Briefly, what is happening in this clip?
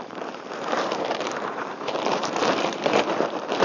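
A plastic bag of manure crinkling and rustling as it is tipped and shaken empty over a raised garden bed.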